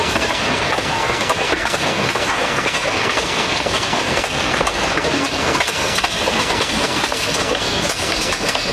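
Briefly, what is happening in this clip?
Freight tank-car wheels hammering over the joints of jointed rail as the train rolls past: a dense, steady clickety-clack of wheel strikes with rail rumble.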